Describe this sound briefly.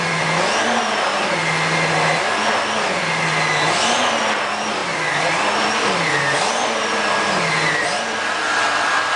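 Nilfisk GM80 canister vacuum cleaner running.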